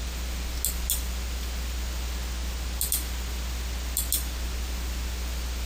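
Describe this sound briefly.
Computer mouse button clicking faintly: five pairs of quick clicks spread through, over a steady low hum.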